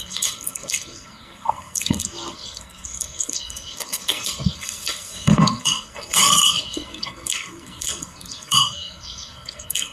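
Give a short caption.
Spoon and fork clinking and scraping against plates of rice and chicken, in scattered sharp clicks at irregular intervals, a few of them louder.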